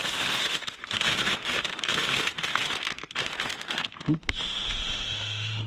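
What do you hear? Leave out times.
Plastic bags and food packaging crinkling and rustling as they are handled, in irregular bursts throughout.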